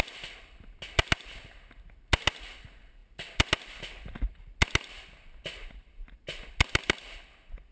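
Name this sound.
rifle gunfire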